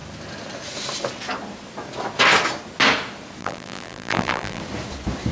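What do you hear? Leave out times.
Paper sheets being handled and swapped: a series of short rustles and flaps.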